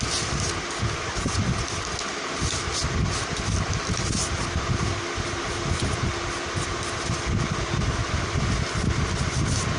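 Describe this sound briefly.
A sheet of paper being folded and handled by hand: soft rustles and crackles with irregular low bumps, over a steady background hum.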